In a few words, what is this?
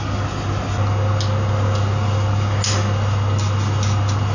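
hum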